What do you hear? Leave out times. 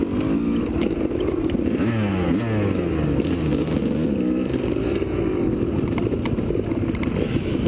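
Dirt bike engine revving up and dropping back again and again as the bike pulls away and is ridden along a dirt trail through the gears.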